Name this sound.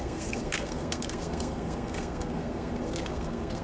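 handling noise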